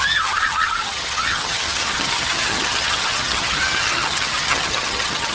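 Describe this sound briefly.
Steady hiss of splashing water.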